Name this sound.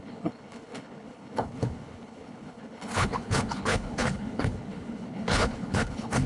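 knocking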